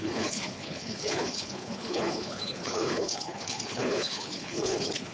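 Costaleros' feet shuffling in step beneath a Holy Week paso (the racheo): a rasping scuff on the street pavement about once a second as the float moves slowly forward.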